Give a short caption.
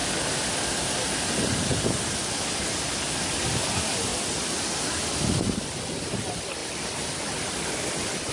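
Steady rushing hiss of a waterfall spilling in thin streams down a steep rock face, with a few brief low buffets on the microphone.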